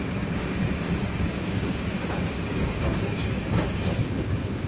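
Passenger train coach running along the track, heard from inside the vestibule by an open door: a steady rumble of wheels on rail with a few faint clicks.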